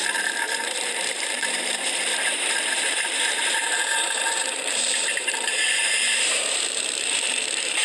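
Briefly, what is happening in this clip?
Roller coaster ride audio of the Mr. Freeze coaster played back through a small phone speaker.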